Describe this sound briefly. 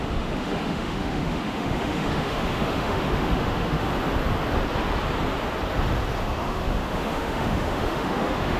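Small waves washing onto a sandy beach, with wind buffeting the microphone in a steady low rumble.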